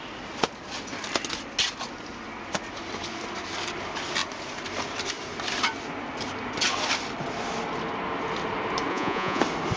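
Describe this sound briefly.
Irregular sharp clicks and scrapes of a steel trowel throwing mortar onto a rough stone wall.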